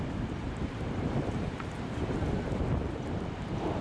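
Wind buffeting the microphone, a loud low rumble that rises and falls, with breaking surf behind it.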